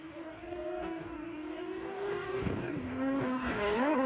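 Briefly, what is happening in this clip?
Drift car engine running at high revs through a drift.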